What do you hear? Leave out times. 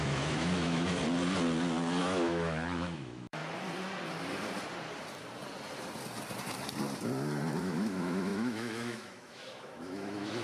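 Enduro motorcycles revving hard as they ride a dirt forest track, the engine pitch climbing and dropping with throttle and gear changes. The sound jumps abruptly several times where separate passes are cut together.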